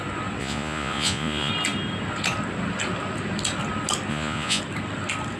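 Close-up chewing of fried fish, with wet mouth and lip smacks repeating a little under twice a second over a steady low background hum.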